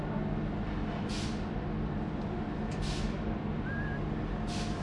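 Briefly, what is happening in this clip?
Steady low hum of trains standing at a railway platform.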